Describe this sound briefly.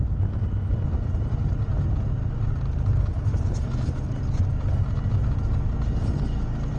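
ATV engine running steadily at riding speed as a low, even rumble, heard from on board the machine.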